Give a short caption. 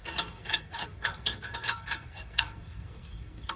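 Lug nuts being spun onto the wheel studs by hand.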